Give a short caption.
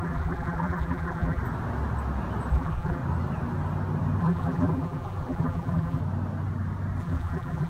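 Steady engine hum of vehicle traffic.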